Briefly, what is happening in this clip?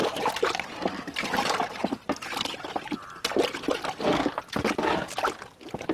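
Water sloshing and splashing in a large steel pot as whole raw chickens are washed by hand, with water trickling off the birds as they are lifted.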